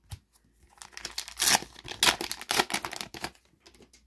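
A Panini FIFA 365 trading-card sachet being torn open and its wrapper crinkled. There is a dense run of crackling, starting about a second in and lasting some two and a half seconds.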